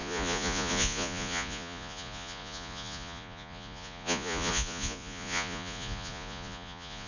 1970 VW Bug Engine Cranking 2
Using a Zoom H2n to record the sound of my 1970 VW Beetle as I started it. It hadn't been started in a couple of months and needed extra cranking.
Bug, Beetle, motor, starter, starting, engine, old, car, VW